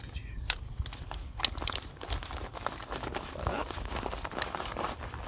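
Nylon fabric seat of a Vango Microlite camping chair rustling and crinkling as it is folded and rolled up by hand, with sharp crackles now and then.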